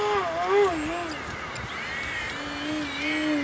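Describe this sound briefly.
Electric motor and propeller of a Flite Test Edge 540 foam RC airplane buzzing in flight.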